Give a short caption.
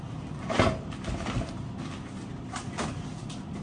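Cardboard packaging being handled and pulled out of a box: scraping and rubbing with sudden knocks.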